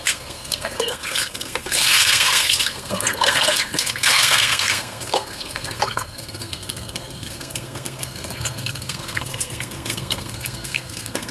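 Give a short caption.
Water splashing and sloshing in several bouts as pieces of cut catfish are washed by hand in a plastic basin, with scattered clicks and knocks between.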